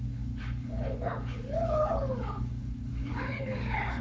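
Two drawn-out meows, one starting about a second in and a second near the end, each bending up and then down in pitch, over a steady low hum.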